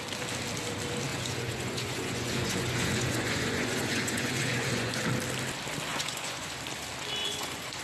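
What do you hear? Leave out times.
Light rain falling: a steady hiss with many small drop clicks hitting the wet ground and surfaces.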